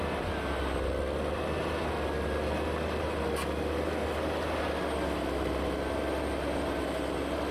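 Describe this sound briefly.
Caterpillar 160M motor grader's diesel engine running under load as it pushes gravel, a steady drone whose pitch wavers.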